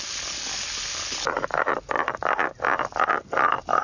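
Sliced onions sizzling in hot oil in an aluminium wok. About one and a half seconds in, the sizzle cuts off suddenly and a run of rhythmic pulses follows, about three a second.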